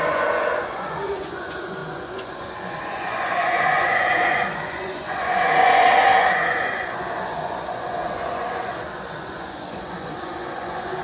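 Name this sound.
howler monkey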